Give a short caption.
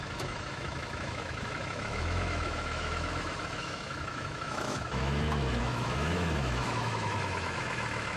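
Mercedes-Benz G-Class off-roader's engine revving up and dropping back again and again while crawling over a steep dirt trial obstacle.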